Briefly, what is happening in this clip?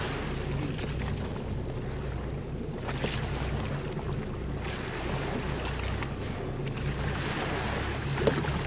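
A small boat's engine idling with a low, steady hum, under the wash of water against the hull and wind on the microphone.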